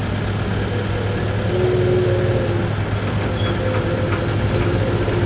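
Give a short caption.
Forklift engine running, its pitch shifting up and down, while the boat trolley's hydraulics are lowered and the trolley is towed off.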